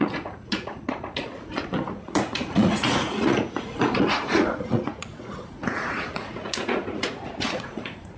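Cats pawing at and moving inside a cardboard cat box: irregular knocks, scrapes and rustles of cardboard, the loudest knock about three seconds in.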